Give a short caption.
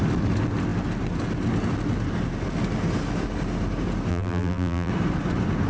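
Steady engine and road noise of a vehicle driving along, heard from inside the cab: a continuous low rumble of engine and tyres.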